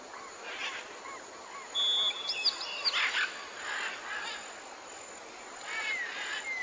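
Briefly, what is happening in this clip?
Mixed wild birdsong: assorted chirps, short sliding whistles and rattling calls over a faint steady hiss.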